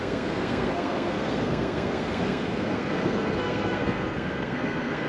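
Steady busy city-street din of traffic and crowd noise blended together, with a faint high steady tone in the second half.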